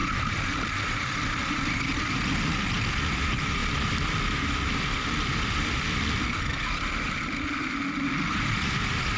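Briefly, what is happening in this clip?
Onboard sound of an HSP XSTR Pro electric RC car, running on a 3-cell LiPo, driving over grass: a steady high-pitched whine from the electric motor and drivetrain over a rush of wind and grass noise.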